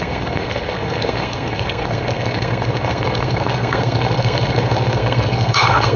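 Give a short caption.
Pork and opo (bottle gourd) cooking in a pan, a steady bubbling of the simmering sauce with small pops throughout.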